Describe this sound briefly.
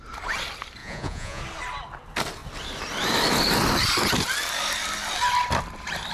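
Brushless electric motor of an Arrma Outcast 4S RC stunt truck whining under throttle as its tyres throw gravel, with several sharp knocks of the truck hitting the ground.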